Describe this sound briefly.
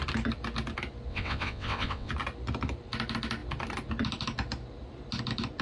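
Fast, steady typing on a Royal Kludge RK98 mechanical keyboard fitted with pre-lubed Akko Lavender switches, foam dampeners and masking tape on the back of the board: a dense stream of key clacks.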